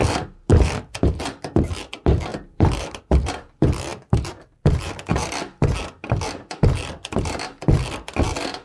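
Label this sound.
footsteps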